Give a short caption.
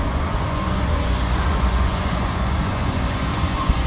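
Hydraulic excavators working, their diesel engines running steadily.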